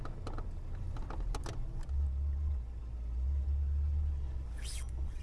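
Wind buffeting the microphone, a low rumble that grows stronger about two seconds in, with a few light clicks in the first two seconds.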